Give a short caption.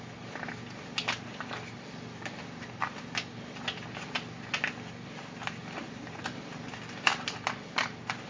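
Small brake-line plugs clicking and rattling in a clear plastic plug-kit case as it is picked through, in scattered irregular clicks and light knocks, over a steady low hum.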